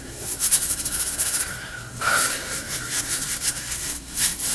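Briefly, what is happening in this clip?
Fingers squeezing, rubbing and scratching a small blue penguin-shaped toy close to the microphone, giving a fast, crackly rustle of many small clicks.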